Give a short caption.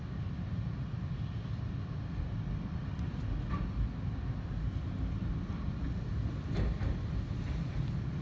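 Toronto TTC Line 2 subway train running through a tunnel, heard from inside the lead car: a steady low rumble of wheels on rail.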